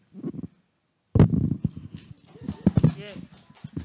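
Handling noise from a handheld microphone being moved and passed along: a sudden loud thump about a third of the way in, then a run of knocks and rubbing thuds. A voice says 'yeah' near the end.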